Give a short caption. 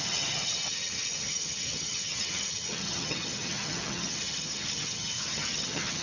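Freight cars (covered hoppers and tank cars) rolling steadily past: continuous wheel-on-rail noise with clickety-clack over the rail joints and some high-pitched wheel squeal.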